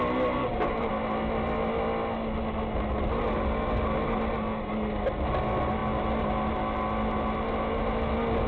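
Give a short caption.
Peugeot 106 rally car's four-cylinder engine heard from inside the cockpit, pulling hard at high revs.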